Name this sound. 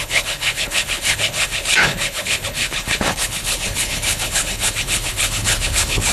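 saw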